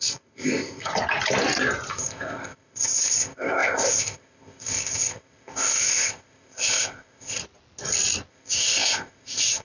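Adjustable double-edge safety razor (Parker Variant with an Elios stainless blade) scraping through lathered stubble on the cheek, in short rasping strokes about one a second. About half a second in there is a louder, fuller burst of noise.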